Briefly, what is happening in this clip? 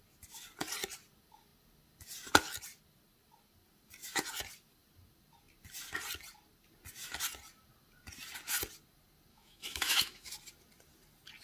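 Game cards being slid one at a time off a small stack held in the hand.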